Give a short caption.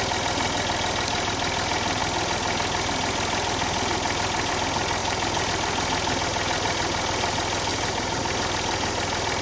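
1958 Massey Ferguson 35 tractor engine running steadily while powering a 6-foot John Deere bush hog.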